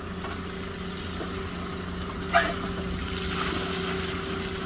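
Excavator's diesel engine running steadily as it digs, a constant low hum, with a single sharp knock about halfway through.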